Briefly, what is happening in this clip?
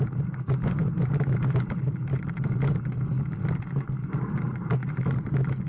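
Steady low rumble of wind and vibration on a mountain bike's on-board camera as the bike climbs through town streets, with frequent small knocks and rattles from bumps in the road and cobbles.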